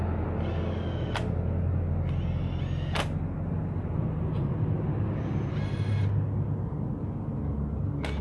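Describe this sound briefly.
Cordless impact wrench running bolts into a Honda motorcycle engine's crankcase cover: repeated short runs of the motor spinning up in pitch, over a steady low buzz.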